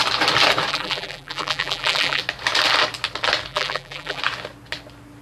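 Foil snack bag crinkling and crackling as it is lifted out of a box and handled, stopping about four and a half seconds in.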